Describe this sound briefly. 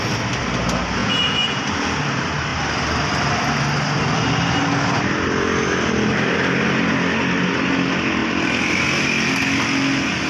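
Steady motor-vehicle engine and traffic noise with no power window motor whine standing out, and a few short metallic clinks of parts being handled on the workbench.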